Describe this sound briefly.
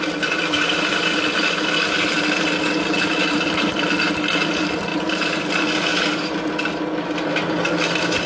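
Portable electric dry mill grinder running steadily while it grinds cracked corn on a first pass. The grinding noise is continuous throughout.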